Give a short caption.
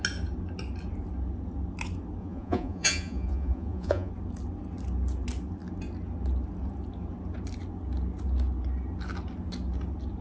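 Close-up eating sounds: a run of sharp clicks and crisp crunches from chewing and from sataw pods being picked apart by hand, over a low steady hum.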